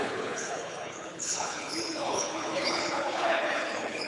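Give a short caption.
Indoor futsal play on a wooden sports-hall floor: the ball being kicked and bouncing, short high squeaks of shoes on the court, and players calling out, all echoing in the large hall.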